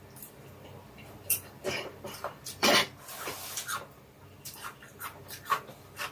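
Close-miked eating sounds of stir-fried ramen noodles: soft chewing and scattered mouth clicks and smacks. One short, louder sharp mouth sound comes about two and a half seconds in, followed by a breathy exhale.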